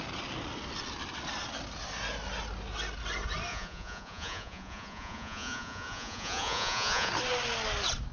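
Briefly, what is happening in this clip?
Traxxas Maxx Slash RC short course truck running on 6S, its brushless motor and drivetrain whining up and down in pitch as it accelerates and lets off over the dirt jumps.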